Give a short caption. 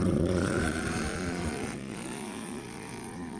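Two ATVs launching off a dirt drag strip start line at full throttle, their engines revving up in pitch as they pull away.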